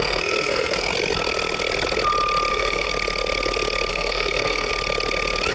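Computerized embroidery machine stitching out a design, sped up threefold: a dense, rapid needle clatter over a steady high whine. It cuts off abruptly near the end.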